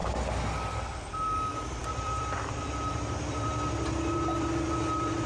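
A heavy vehicle's reversing alarm beeps steadily in long, evenly spaced beeps, starting about half a second in, over an engine running underneath.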